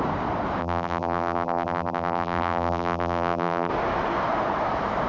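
Steady motorway traffic noise of lorries and cars passing, their tyres and engines blending into one even rush with no distinct events.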